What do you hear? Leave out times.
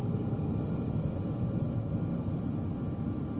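Boeing 777-200's General Electric GE90 turbofan engines heard from inside the cabin beside the wing while climbing after takeoff: a loud steady rumble with a few steady whining tones on top.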